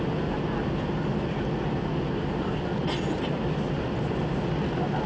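Airbus A320 cabin noise while taxiing: a steady hum of the jet engines and air conditioning with the rumble of the aircraft rolling on the taxiway. A brief click sounds about three seconds in.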